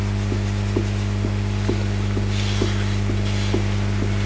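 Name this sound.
ticking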